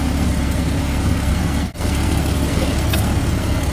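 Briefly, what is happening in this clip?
Car engine idling steadily, heard from inside the cabin.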